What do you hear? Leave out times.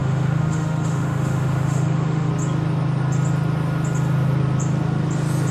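A steady low hum.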